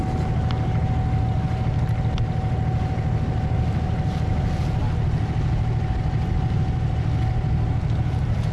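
Diesel engine of an abra, a wooden water taxi, running steadily under way: a constant low drone with a thin high whine over it.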